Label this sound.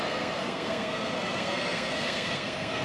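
freight train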